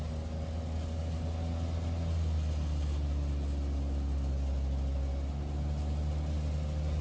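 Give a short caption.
American Champion Decathlon's piston engine and propeller droning steadily inside the cockpit.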